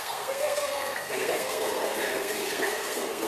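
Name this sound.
rushing noise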